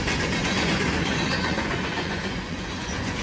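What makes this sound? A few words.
freight train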